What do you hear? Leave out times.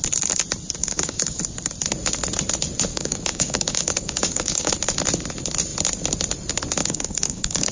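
Wood campfire crackling with dense, irregular sharp pops and snaps over a steady high hiss.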